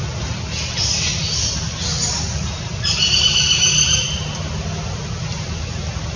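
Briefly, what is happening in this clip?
An animal call: short high chirps.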